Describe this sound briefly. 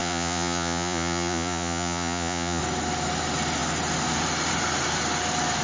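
Caterpillar E120B excavator's diesel engine running steadily while it digs and swings, with a thin whine that comes and goes over the engine note.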